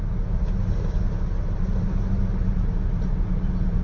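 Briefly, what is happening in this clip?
Steady low rumble of vehicles at idle.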